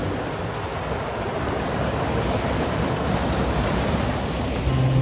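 Water from a small rocky waterfall rushing and splashing down between boulders, a steady hiss that cuts off suddenly near the end.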